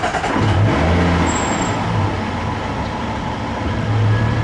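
A car engine running as the car drives off, with a steady rush of road noise that starts suddenly.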